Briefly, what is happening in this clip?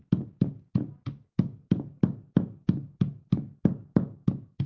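Stone pestle pounding dry grains in a stone mortar.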